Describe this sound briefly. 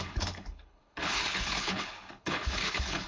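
Old Honda ATV engine being cranked to start: five separate tries.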